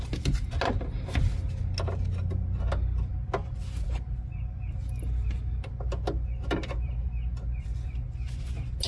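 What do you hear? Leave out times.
Wrench and metal parts clicking and knocking irregularly while a mini truck's brake master cylinder and its line fittings are unbolted, over a steady low hum.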